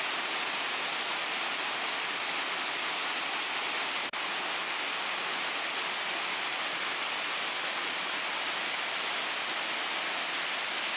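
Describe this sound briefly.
Mountain stream rushing over rocks, a steady, unbroken rush of water.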